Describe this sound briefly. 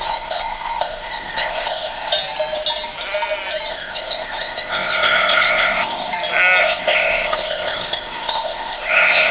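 A flock of fat-tailed sheep bleating: a string of wavering calls from several animals, scattered and overlapping.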